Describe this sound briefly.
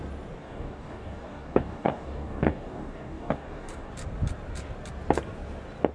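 Aerial fireworks bursting in an irregular series of sharp bangs and crackles over a steady low rumble.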